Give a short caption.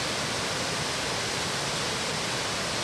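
Waterfall cascading down a rocky gorge: a steady, even rush of falling water.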